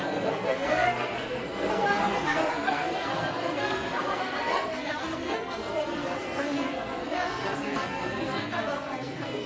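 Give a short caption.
Crowd chatter: many women's voices talking over one another at once, with no single voice standing out.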